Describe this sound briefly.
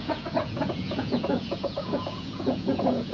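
Chickens clucking in the background.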